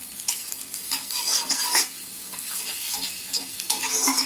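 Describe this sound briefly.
Eggs and vegetables sizzling in a black kadai while a flat metal spatula stirs and scrapes them around the pan in quick, irregular strokes, scrambling the eggs.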